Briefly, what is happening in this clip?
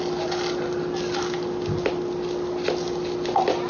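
Powdered pink lemonade drink mix poured from its container into a clear plastic cup.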